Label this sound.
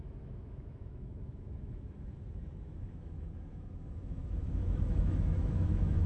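traffic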